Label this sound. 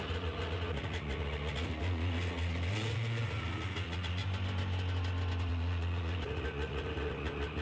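snowmobile engine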